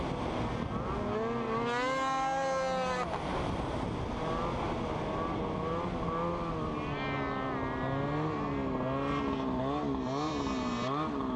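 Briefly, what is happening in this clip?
800cc two-stroke mountain snowmobile engine running under the rider, its pitch climbing and falling with the throttle.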